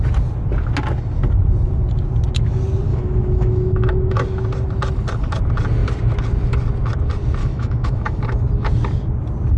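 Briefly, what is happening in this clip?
Small clicks and taps of a screwdriver and plastic parts as a BMW 630i's air box is refitted and its screws tightened, over a steady low rumble.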